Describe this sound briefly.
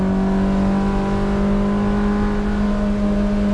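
Toyota MR2 race car's mid-mounted four-cylinder engine, heard from inside the cockpit, pulling at high revs with its note climbing slowly.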